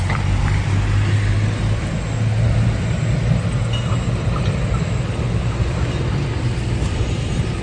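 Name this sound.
road traffic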